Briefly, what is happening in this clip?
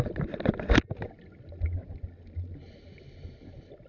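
Underwater scuba breathing: bursts of exhaled regulator bubbles rumbling and crackling past the camera housing, one after each breath.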